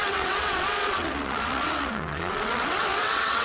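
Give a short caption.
Onboard sound of a kartcross buggy's motorcycle-type engine running hard at high revs, its pitch rising and falling as the throttle is worked.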